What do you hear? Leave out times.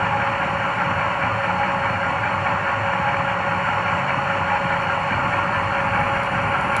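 Sound-equipped HO scale model of a GE Dash9-44CW diesel locomotive, its LokSound 5 decoder playing the engine and dynamic brake sound through the model's small speaker.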